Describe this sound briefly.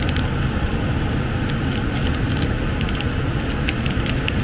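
A steady low background rumble, with scattered small clicks and crinkles of a small plastic zip bag of metering pistons being handled.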